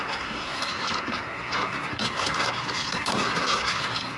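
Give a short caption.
Metal ladle stirring snails in coconut milk in an aluminium pot: irregular clinks and clicks of the ladle against the pot and the snail shells, over a steady hiss.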